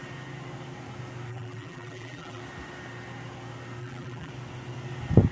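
Steady mechanical hum with a faint high whine, like a running room appliance, and two short low thumps near the end.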